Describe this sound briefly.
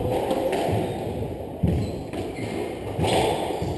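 Squash rally.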